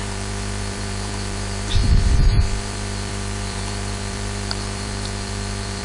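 Steady low electrical hum with a faint buzz. About two seconds in, a brief low rumble lasts under a second.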